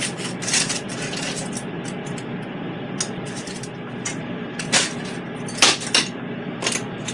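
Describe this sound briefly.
Metal rotisserie forks and spit clinking as they are worked loose and pulled out of a cooked pork tenderloin, with aluminium foil rustling under the meat. The clinks come irregularly.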